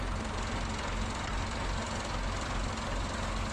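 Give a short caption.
Tractor engine running steadily with a low, pulsing beat.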